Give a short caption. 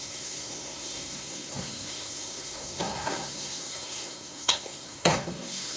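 Butter melting and sizzling in a hot frying pan while a wooden spoon stirs it, knocking against the pan several times.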